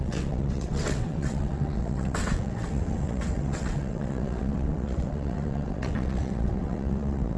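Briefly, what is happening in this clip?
Outdoor street ambience: a steady low rumble like traffic.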